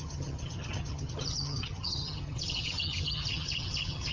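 A small bird singing a quick run of high chirping notes, densest in the second half, over a steady low rumble.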